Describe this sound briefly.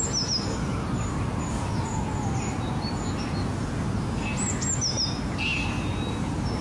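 Birds calling outdoors: short high chirps recurring throughout.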